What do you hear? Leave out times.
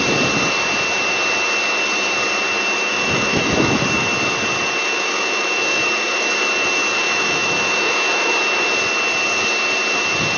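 Pressure washer running with a steady high whine, its jet spraying onto a mower.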